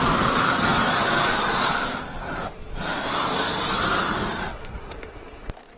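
Propane roofing torch running at full flame with a steady jet noise. The flame breaks off briefly about two and a half seconds in and is cut back near four and a half seconds in, leaving a much lower sound.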